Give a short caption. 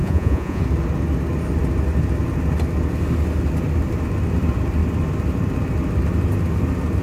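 Interior running noise of a TGV POS high-speed train accelerating through about 160 to 190 km/h.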